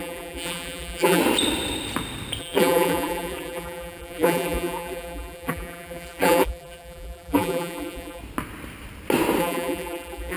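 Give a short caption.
Tennis rally.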